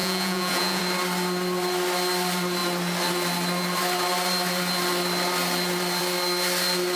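Handheld electric sander running steadily at full speed on the wooden bench top: an even motor hum that cuts off suddenly near the end.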